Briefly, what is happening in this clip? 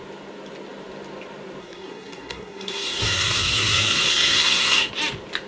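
Small electric screwdriver whirring as it drives in the receiver-box lid screws.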